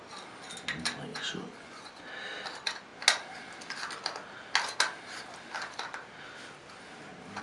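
Scattered light clicks and taps of the brass Mira 915B temperature cartridge parts being handled and screwed together by hand, the headwork going onto the cartridge body on its left-hand thread.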